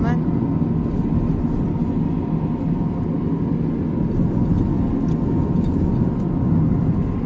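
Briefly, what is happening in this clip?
Car driving along at speed, heard from inside the cabin: a steady drone of engine and tyre noise with a faint steady hum.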